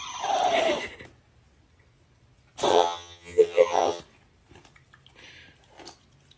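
Small dog vocalizing in two bursts, with pitched sounds sliding downward, while having its belly rubbed.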